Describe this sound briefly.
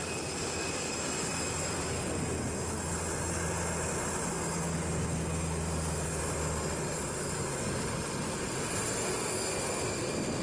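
Steady whine and rush of aircraft turbine engines, with several high tones held constant.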